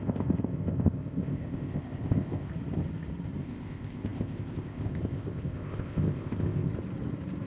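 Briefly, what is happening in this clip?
A vehicle engine running steadily, with road and wind noise.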